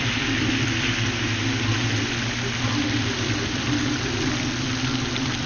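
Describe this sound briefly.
Steady rain falling, an even hiss of rain with a low steady hum underneath.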